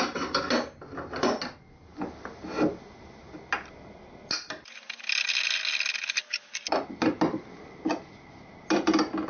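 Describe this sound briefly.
Steel parts of a furnace lid-lift linkage being fitted and worked by hand: a pushrod sliding and rubbing in a steel tube, with clicks, knocks and scrapes.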